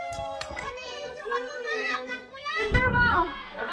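Several excited voices, children's among them, talking and exclaiming over one another, with a louder outburst about three seconds in.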